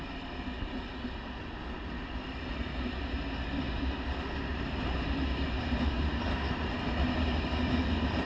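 A train running on the rails, growing louder over the first few seconds and then holding steady: a rumble with a steady hum of several tones over it.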